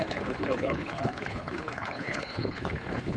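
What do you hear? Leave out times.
Indistinct shouting voices of players and onlookers at a football pitch, over a steady outdoor background hiss.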